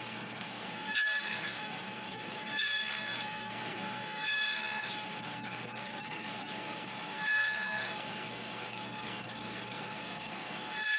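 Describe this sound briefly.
Table saw running steadily, its blade cutting a row of evenly spaced shallow notches into a wooden board.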